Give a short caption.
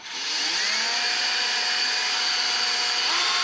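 Cordless drill drilling a hole in a motorcycle's front fender, running in bursts.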